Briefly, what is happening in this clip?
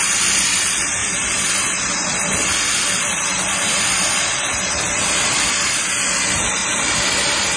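Worx electric pressure washer spraying a jet of water close onto concrete: a steady, loud hiss of spray striking the surface.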